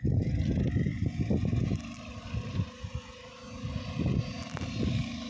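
Railway motor trolley's small engine running as the trolley moves along the track.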